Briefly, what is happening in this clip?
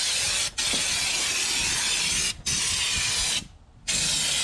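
Compressed-air bedliner spray gun, fed at about 50 PSI, spraying coating from its screw-on bottle onto a truck bed.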